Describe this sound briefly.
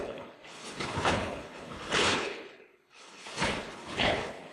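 Karate kata Heian Yodan performed at speed: a quick series of thuds and swishes from stepping, stamping feet and fast strikes and blocks, about ten in all.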